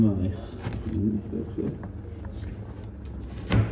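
Chef's knife chopping carrots on a plastic cutting board: a few scattered knocks of the blade on the board, the loudest a single sharp one near the end.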